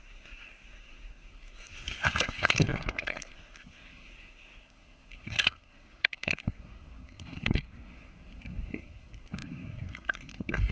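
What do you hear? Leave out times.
Sea water sloshing and gurgling around a diver's action camera as it moves between the surface and underwater, with splashes and many sharp knocks scattered through.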